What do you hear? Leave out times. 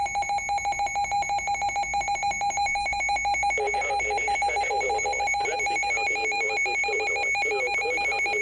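NOAA weather radio's alert alarm going off for a flash flood warning: a loud, steady, rapidly pulsing beep at two fixed pitches.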